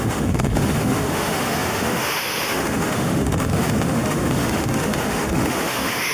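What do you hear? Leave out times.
Freefall wind blasting the skydiver's camera microphone: a loud, rumbling rush that swells and eases as the body turns in the airflow.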